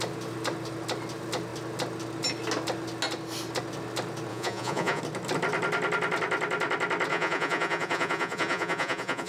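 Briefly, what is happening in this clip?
Small metal lathe taking an interrupted cut in aluminium round stock: the tool strikes the work on every turn of the spindle, giving a rapid even clatter over the hum of the lathe running.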